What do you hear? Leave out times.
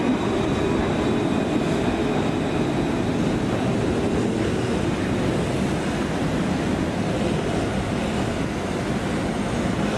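Alstom Citadis 302 low-floor tram passing close by: the rumble of wheels on the rails swells as it draws near and runs past, over street traffic.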